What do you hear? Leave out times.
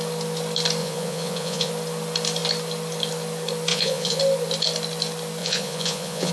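A large singing bowl ringing with a steady, pulsing low hum.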